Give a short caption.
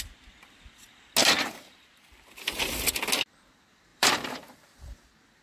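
Hand work on bamboo.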